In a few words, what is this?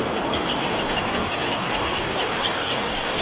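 waterfall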